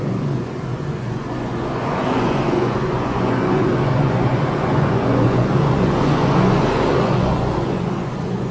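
A passing motor vehicle: a low engine rumble that swells over several seconds and fades near the end.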